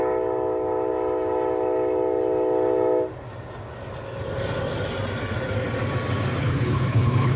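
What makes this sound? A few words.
freight train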